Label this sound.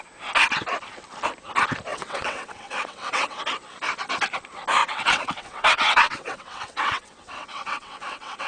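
dog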